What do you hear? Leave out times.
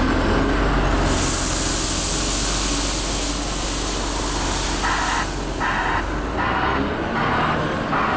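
Hidromek HMK 640 wheel loader's diesel engine running under work.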